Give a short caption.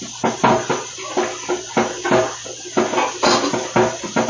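Dishes and utensils knocking and clattering many times at a kitchen counter, over a steady hiss that starts abruptly at the outset.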